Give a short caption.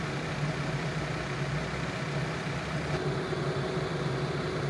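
Case backhoe loader's diesel engine running steadily.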